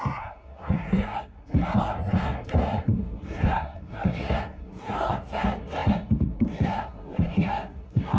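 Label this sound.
group chant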